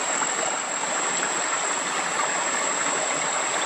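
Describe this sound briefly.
Outdoor countryside ambience: a steady high-pitched insect drone over a dense hiss.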